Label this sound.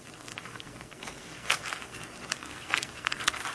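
book pages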